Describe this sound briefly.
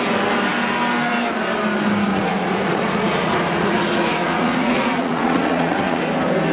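A pack of oval-track stock cars racing, several engines overlapping and rising and falling in pitch as the cars accelerate and lift around the track.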